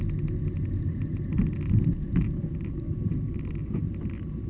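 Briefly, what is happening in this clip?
A car driving slowly, heard from inside the cabin: a steady low rumble of engine and tyres on the road.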